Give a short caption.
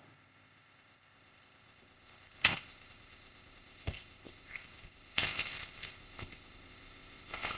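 Steady high-pitched insect chorus, with four sharp snaps or clicks standing out over it.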